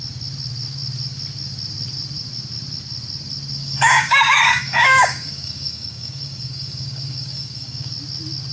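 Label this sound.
junglefowl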